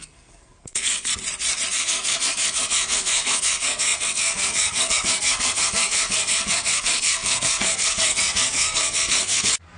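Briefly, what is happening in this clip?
Rust and flaking paint being scraped off the steel drum of a concrete mixer.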